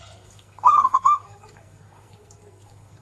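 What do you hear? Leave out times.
Zebra dove (perkutut) singing.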